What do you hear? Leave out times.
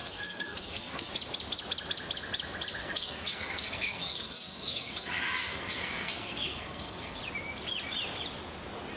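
Many birds chirping and calling in a netted walk-through aviary, opening with a rapid chattering series of high calls.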